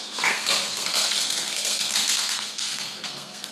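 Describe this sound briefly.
A pug and an English bulldog puppy scuffling on a hardwood floor, their claws scrabbling and tapping on the wood.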